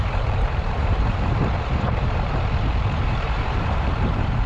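Steady road and engine rumble of a moving vehicle, heard from inside the cab.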